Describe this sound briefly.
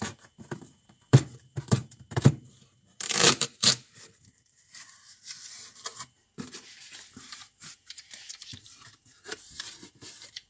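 Packing tape being ripped off a cardboard box in several sharp tears.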